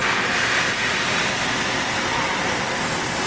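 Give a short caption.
SuperMax sanding machine running as a wooden panel is fed through it. A steady machine hum.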